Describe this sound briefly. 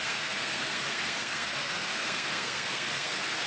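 Shallow stream rushing steadily over rock ledges and small cascades.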